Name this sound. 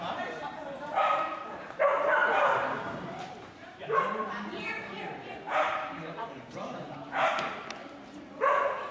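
dog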